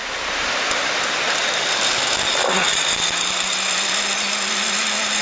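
Zip line trolley pulleys running along the steel cable, a steady whirring hiss, with a few light knocks around halfway and a steady low hum from then on.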